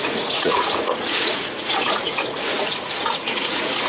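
Kitchen tap running steadily onto nettle leaves in a stainless steel colander in the sink, with a couple of light knocks about a second in.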